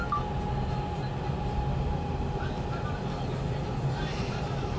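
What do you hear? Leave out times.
Inside a light-rail train, a steady low rumble as the train draws in and stands at the platform.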